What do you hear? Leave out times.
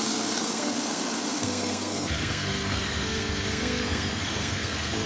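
Frying pan of vegetables and meat hissing and simmering on a gas burner, steam coming off where water has been added to the hot pan, over a steady low hum.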